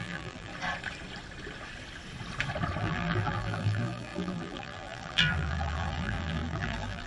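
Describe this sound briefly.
Scuba regulators' exhaust bubbles gurgling and rising as divers breathe, heard underwater.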